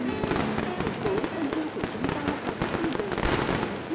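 Fireworks display: a dense, continuous run of crackling and popping aerial shell bursts.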